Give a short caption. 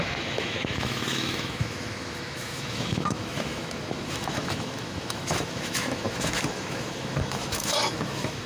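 Cardboard carton and paper being handled during packing.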